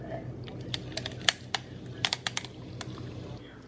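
Carbonated sparkling water poured from a can over ice cubes in a glass. Sharp, irregular clicks and cracks of the ice run through the pour, over a steady low hum.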